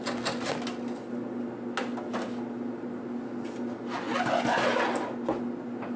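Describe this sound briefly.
Plastic retaining clips of a Samsung NP305E7A laptop's screen bezel clicking and snapping loose one by one as the bezel is pried off the LCD by hand, over a steady low hum.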